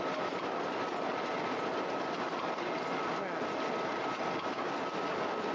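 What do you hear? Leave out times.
Automatic silk reeling machine running with a steady mechanical din and a faint constant whine, against indistinct background voices.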